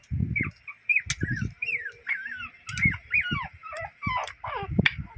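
Young puppies squeaking and whining again and again in short high calls, about three a second. Under them are dull knocks of a metal spoon crushing oregano leaves against a ceramic plate.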